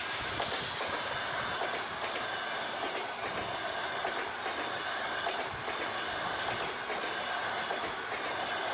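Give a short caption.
An EP20 electric locomotive with a passenger train passing close by without stopping.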